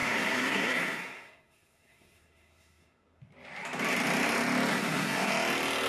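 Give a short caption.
Makita rotary hammer drilling into the wall at floor level, in two runs.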